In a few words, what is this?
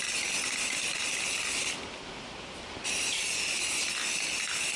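spray can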